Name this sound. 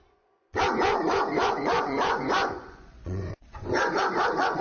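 dog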